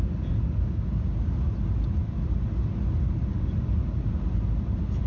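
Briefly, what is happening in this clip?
Steady low rumble of a jet airliner's engines and rushing air, heard inside the cabin from a window seat during the landing approach with the flaps lowered.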